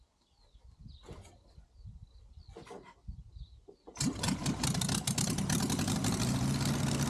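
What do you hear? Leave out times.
Air-cooled 1600 cc VW aircraft conversion engine, magneto-fired with dual Solex carburettors, starting for the first time after a rebuild and years in storage. A couple of thumps.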